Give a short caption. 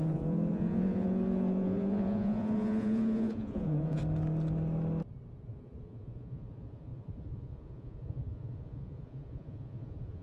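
Car engine under hard acceleration through the gears.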